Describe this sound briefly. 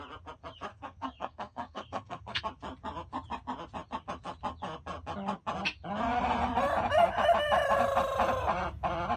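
A flock of chickens clucking in a fast, steady patter.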